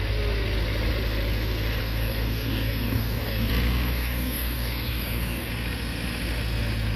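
Tractor diesel engine running steadily as it tows a land leveller across the field.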